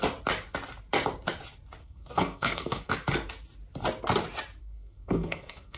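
Tarot cards being shuffled and handled on a table: a string of short, irregular card clicks and slaps, a few each second.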